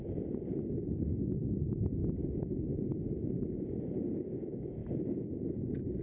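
Mountain bike descending a dirt singletrack at speed: a dense, steady low rumble of wind buffeting the helmet-mounted camera's microphone and tyres running over dirt, with scattered faint clicks.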